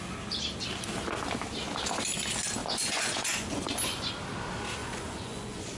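Aqualung Axiom scuba BCD being handled: rustling of its nylon shell with sharp clicks of its plastic buckles and fittings. The clicks and rustling bunch together for about three seconds, then it goes quieter.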